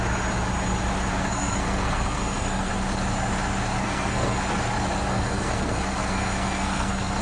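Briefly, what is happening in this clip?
Heavy truck engine running steadily while the rendering box's hydraulic tipper arm lifts a bin.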